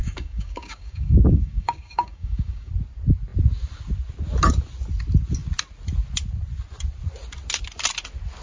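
Split firewood laid onto a small fire in a folding fire grill, wood knocking against wood, then the burning wood crackling with sharp pops, a cluster of them near the end. A steady low rumble runs underneath.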